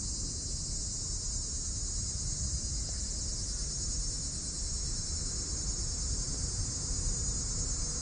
頂福巖, Linkou Dist., New Taipei City - Inside the temple
Inside the temple, Bird calls
Sony PCM D50+soundmam okm
Linkou District, New Taipei City, Taiwan